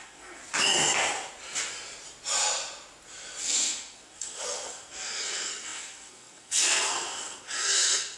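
A man's hard, forceful breathing while straining to bend a steel adjustable wrench by hand: about five sharp blasts of breath roughly a second and a half apart, the loudest about half a second in.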